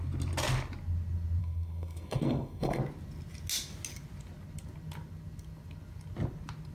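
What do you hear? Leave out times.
Wire stripper pliers snipping and clicking at the insulation of small motor wires: a few separate sharp snaps.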